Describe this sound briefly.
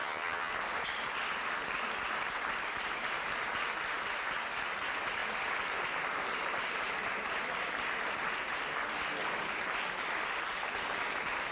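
Concert audience applauding steadily just after the final chord of a string orchestra piece.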